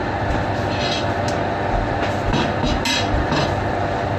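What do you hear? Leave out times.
A stick of butter sizzling steadily as it starts to melt in a hot nonstick frying pan.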